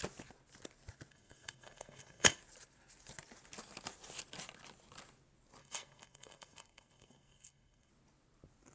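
Close handling noise: irregular rustling and crinkling with a few sharp clicks, after a loud bump at the very start. The sharpest click comes about two seconds in, and the sounds thin out over the last few seconds.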